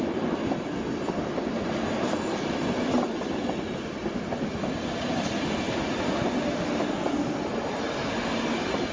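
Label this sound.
train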